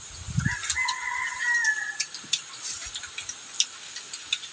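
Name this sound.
rooster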